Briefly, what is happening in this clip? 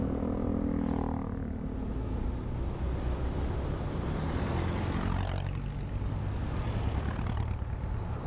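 Riding a Honda Genio scooter through city traffic: the scooter's engine runs along with the sound of surrounding cars and jeepneys under a steady low rumble.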